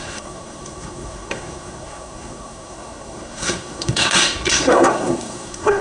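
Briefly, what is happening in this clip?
Steel tweezers and a hand tool clicking and scraping on the small metal parts of a vintage chronograph watch movement: scattered sharp ticks.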